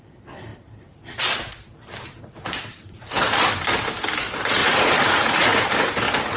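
Packaging crinkling and rustling as dog treats are fetched: a few short rustles, then a longer spell of crinkling that is loudest about four and a half seconds in.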